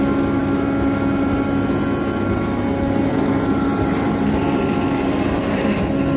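Multipurpose woodworking machine with a chain mortiser attachment running steadily, a constant motor-and-belt hum. From about four to six seconds in, the chain mortiser is levered into the wood and a brighter cutting noise joins the hum.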